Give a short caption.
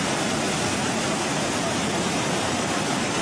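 Floodwater of a swollen river rushing, a loud, steady, unbroken noise.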